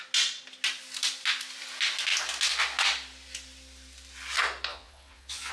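Clear protective plastic film being peeled off a laptop lid, crackling in a quick run of sharp snaps, then rustling in two softer swells as the sheet comes free and is handled.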